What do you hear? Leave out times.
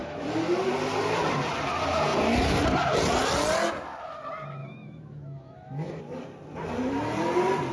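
A car being driven hard with its tyres screeching, the engine revving again and again, each rev rising in pitch, with a few loud thumps.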